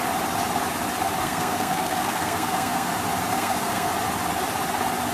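Steady background machine hum with hiss and a constant mid-pitched tone, unchanging throughout.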